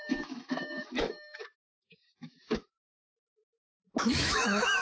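Audi S4's door-open warning chime beeping repeatedly with an open driver's door, over a couple of knocks from someone shifting across the seats. It stops about two seconds in, followed by a click and near quiet, then a loud burst of other noise near the end.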